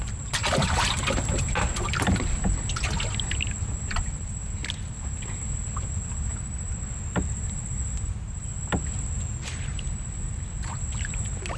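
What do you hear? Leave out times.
Single wooden paddle dipping and pulling through river water beside a small wooden boat.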